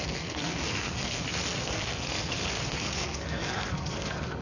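Thin plastic bag crinkling and rustling in the hands as a wrapped package is opened.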